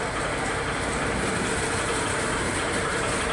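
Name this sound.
fish cutting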